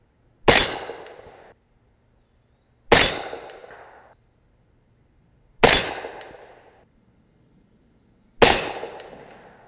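Four suppressed shots from an AR-style rifle in 300 AAC Blackout firing subsonic 220-grain Sierra MatchKing handloads, about two and a half seconds apart. Each is a sharp report that dies away over about a second.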